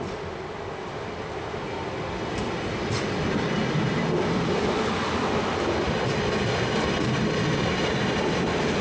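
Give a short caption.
NS yellow double-decker electric train passing close along the platform.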